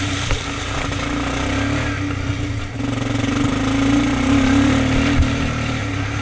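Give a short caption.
ATV engine running faintly at low speed.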